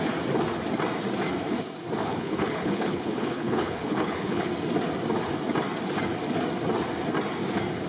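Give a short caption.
600 HP Snow four-stroke gas pipeline compressor engine running, a steady loud mechanical clatter.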